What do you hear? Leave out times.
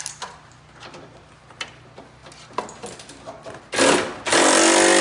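Cordless power ratchet running to spin out bumper bolts.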